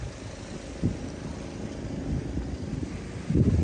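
Wind buffeting the microphone: a low rumble in uneven gusts, swelling briefly about a second in and more strongly near the end.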